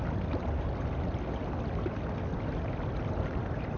Ponte Luís I, Portugal Mapa Sonoro do Rio Douro Luis I bridge, Portugal Douro River Sound Map